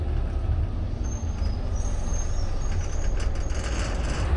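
Interior noise of a 1996 Scania L113 bus under way: the six-cylinder diesel engine and road noise make a steady low rumble, with body rattles and a few faint high squeaks in the middle.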